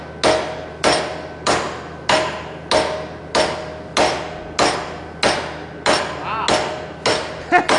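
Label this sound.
hammer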